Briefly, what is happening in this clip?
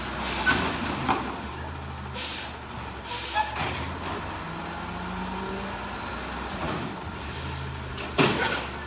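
Automated side-loader garbage truck working curbside carts: the engine revs up and settles again and again as the lifting arm cycles, with air-brake hisses and sharp knocks of carts being tipped into the hopper.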